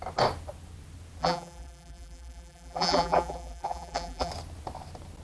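Metal hand tools clanking on a metal-topped workbench and aluminum sheet: a speed square set down and a tape measure picked up and handled. Sharp clanks about a half and one and a half seconds in, the loudest cluster about three seconds in, then a few lighter ticks.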